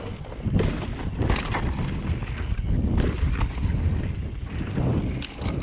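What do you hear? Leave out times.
Wind buffeting the camera microphone, with the continual rattle and irregular knocks of a Vitus Sommet mountain bike riding down a rough trail.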